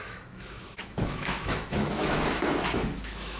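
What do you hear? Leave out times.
A string of knocks and scraping rustles of things being handled or moved.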